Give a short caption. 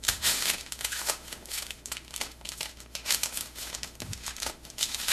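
Foil trading-card pack wrappers crinkling and tearing in irregular bursts as packs are ripped open and the cards handled.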